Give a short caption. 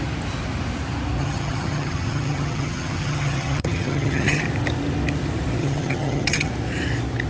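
Hard plastic toy pieces clicking and scraping as they are handled on a wooden table, over a steady low rumble.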